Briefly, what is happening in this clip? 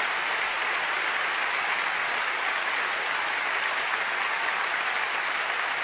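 Large concert-hall audience of about 3000 applauding steadily.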